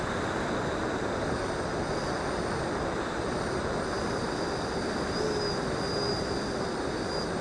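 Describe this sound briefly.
The 90 mm electric ducted fan of an E-flite Viper 90 RC jet running in flight, heard from on board: a steady high whine with a lower hum beneath it, both rising and falling slightly in pitch, over a continuous rush of airflow.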